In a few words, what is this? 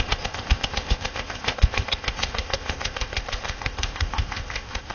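tractor engine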